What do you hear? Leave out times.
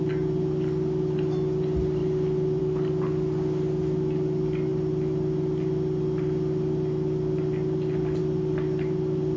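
Steady low hum, with faint scattered clicks and mouth sounds of a man chewing a sandwich.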